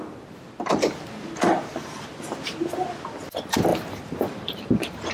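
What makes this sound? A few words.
hand rubbing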